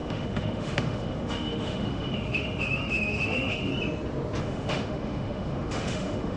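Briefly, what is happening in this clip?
Steady background rush in a gym, with light clinks of barbell plates as a loaded bar is squatted.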